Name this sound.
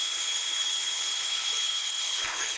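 cordless drill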